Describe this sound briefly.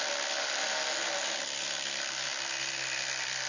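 Two Milwaukee cordless impact drivers, an M12 FUEL and a compact M18 brushless, running together in reverse to back stainless steel lag screws out of treated timber.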